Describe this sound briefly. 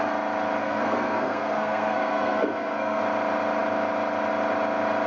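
Milling machine's four-insert face mill cutting the edge of a 1030 steel billet dry, 4 mm deep.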